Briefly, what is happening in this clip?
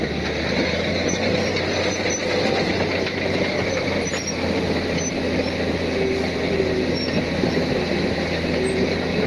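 Komatsu crawler bulldozer working: diesel engine running steadily under load while its steel tracks clank and squeal, with no break in the sound.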